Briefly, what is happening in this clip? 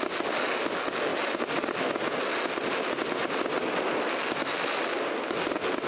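Firework cake firing in a dense, rapid barrage of launches and bursting shells.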